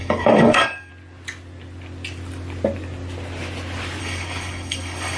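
A ceramic plate clinks down onto a table once, sharply, under a brief bit of voice in the first second. Then faint rustling of a paper tissue and a few light ticks over a steady low hum.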